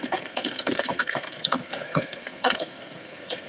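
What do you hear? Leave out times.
Computer keyboard typing: quick, irregular keystrokes, faint.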